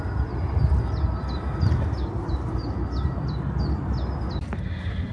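A songbird singing a quick run of about a dozen short, high repeated notes, each dropping in pitch at its end, about three a second, over a low outdoor rumble.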